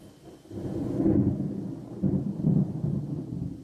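Thunder from a nearby lightning strike in a severe thunderstorm. The deep rumble begins just under a second in, rolls through several loud peaks, and fades near the end.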